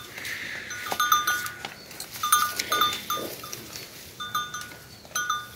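Small bell worn by a sheep clinking faintly in short, irregular clusters as the flock browses on leafy branches.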